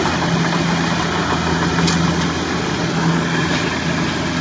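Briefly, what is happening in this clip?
Diesel engine of a tracked rice combine harvester running.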